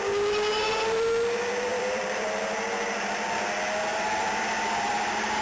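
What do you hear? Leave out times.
Turret lathe running under power from its 2 hp Brook electric motor through V-belts, a loud mechanical whine that climbs slowly in pitch as the drive gathers speed, over a steady hum. The motor is undersized for the lathe and labours under the load.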